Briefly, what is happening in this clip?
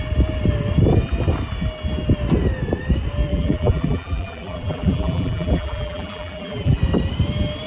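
Fishing boat's engine running with a steady hum that wavers slightly in pitch, under repeated gusts of wind buffeting the microphone.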